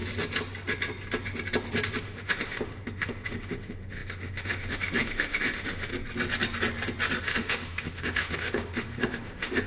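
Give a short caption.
Metal putty knife scraping flaking paint off a plastered wall in quick, short strokes: a continuous dry rasping.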